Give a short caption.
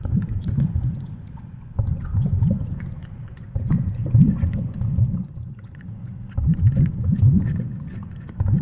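Underwater sound picked up by a GoPro in its waterproof housing on a fishing rig.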